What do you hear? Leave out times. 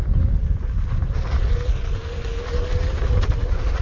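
Riding a DIY VESC Onewheel on a dirt trail: heavy wind buffeting on the microphone and tyre rumble, with a faint steady whine from the board's hub motor that drifts slightly up in pitch and fades in and out.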